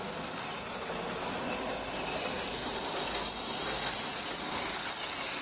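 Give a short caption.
OO gauge model Class 22 diesel-hydraulic locomotive and coaches running on the layout's track: a steady motor whir and the hiss of wheels rolling on rail.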